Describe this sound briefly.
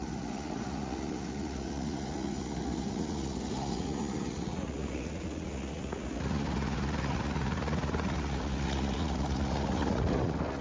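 Light three-bladed helicopter's main rotor and engine beating steadily as it approaches and hovers close.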